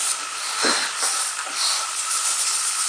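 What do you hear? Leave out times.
Soft steady hiss of a cloth rubbing wax polish into a wooden corner joint, with a few light knocks in between.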